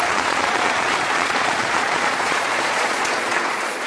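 Steady applause: many hands clapping in a dense, even patter.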